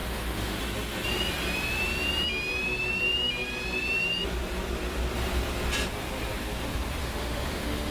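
Glass-fibre production machinery running with a steady low hum, a high whine rising in three short steps, and a single sharp click about six seconds in.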